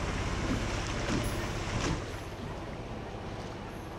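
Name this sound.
boat engine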